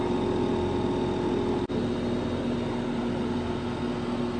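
A steady machine hum with a few held tones over an even rushing noise, briefly cutting out about two seconds in and going on with one tone a little lower.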